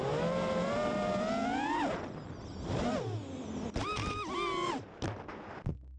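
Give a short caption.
Armattan Chameleon Ti FPV quadcopter's four Xing 2306 2450kv brushless motors and propellers whining.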